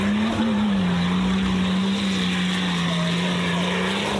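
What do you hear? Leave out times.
Nissan Patrol's diesel engine revved hard and held at high revs under full load as it climbs a muddy trench.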